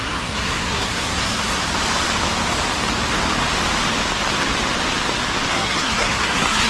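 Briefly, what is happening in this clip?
Heavy rain pouring down on a city street.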